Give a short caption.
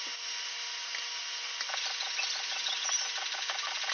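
A sock-covered trim iron rubbed over heat-shrink model-airplane covering film.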